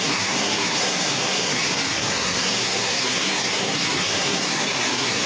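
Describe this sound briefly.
Mountain river rushing over rocks: a steady, even rush of water with no breaks.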